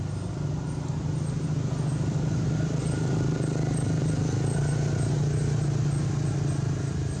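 Steady low outdoor hum, slightly louder in the middle, with faint rapid high ticking over it.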